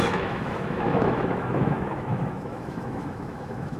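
Thunder rolling away in a long, fading rumble after a loud crack, over steady rain.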